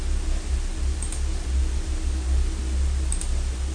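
Two faint computer mouse clicks, about a second in and near the end, over a low steady hum and otherwise near silence.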